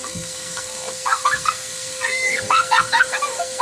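High-pitched squeals from a girl and a woman at play, many short ones in quick succession from about a second in, over a faint steady hum.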